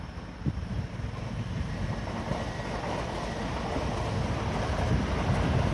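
JR East E657 series limited express electric train running along the track below, its rumble of wheels and motors growing steadily louder as it comes closer.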